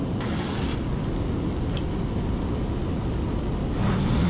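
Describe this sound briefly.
Wood-Mizer LT35 bandsaw mill's engine running.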